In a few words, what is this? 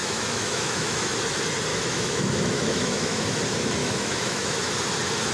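floodwater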